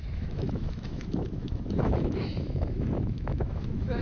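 Wind buffeting the camera microphone, a loud, uneven low rumble, with scattered small clicks and rustles over it.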